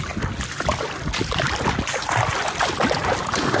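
Feet wading through a shallow creek: water splashing and sloshing irregularly with each step.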